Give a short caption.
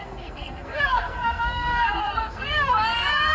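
Girls' softball players chanting and cheering from the dugout in high voices, with several drawn-out calls.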